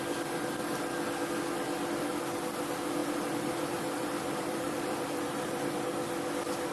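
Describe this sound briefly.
Small inverter arc welder at work stick-welding a forklift fork: a steady hiss with a low, even hum throughout.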